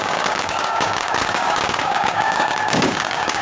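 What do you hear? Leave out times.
Fireworks and firecrackers going off in a dense, continuous crackle of rapid pops with a hiss of sparks.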